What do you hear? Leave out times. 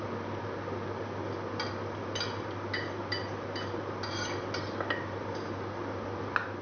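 A person eating with his hand: chewing and lip-smacking.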